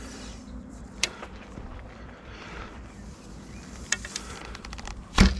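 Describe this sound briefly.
An arrow shot from a bow.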